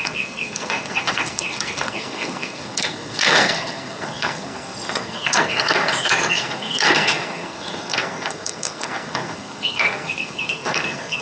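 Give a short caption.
Garden birdsong: repeated runs of quick, high trilled notes. A handful of sharp clicks and snaps break in, the puppy's teeth working a broccoli stalk through the wire mesh of a rabbit run.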